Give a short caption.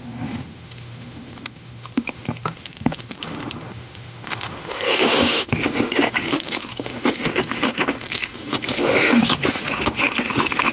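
Close-miked eating sounds.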